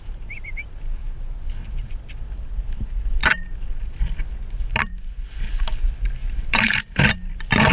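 Dry, snow-covered prairie weeds and grass stalks brushing and scraping as the terrier and camera push through them: several short rustling sweeps, the longest and loudest near the end, over a steady low rumble.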